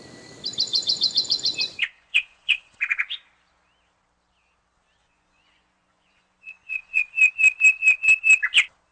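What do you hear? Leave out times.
Small birds singing: short bursts of rapid, trilling chirps, about seven phrases with silent pauses between them.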